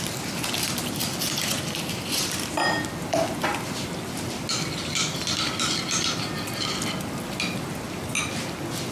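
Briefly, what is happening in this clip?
Dishes and utensils being handled at a kitchen table during food preparation: scattered clinks and clatter.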